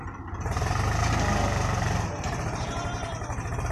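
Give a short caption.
Diesel farm tractor engine running under heavy load as it tries to haul a trailer full of soil, its rear tyre dug into the earth.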